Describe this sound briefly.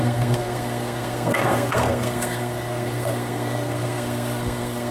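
Steady hum of the industrial sewing machine's electric table motor, running while the machine stands without stitching. Over it come a few rustles and knocks as folded denim is handled and set under the presser foot.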